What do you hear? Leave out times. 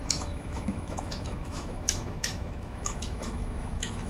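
Close-up eating noises of people eating rice and greens with their hands: scattered soft clicks and smacks of chewing, irregular, over a faint steady hum.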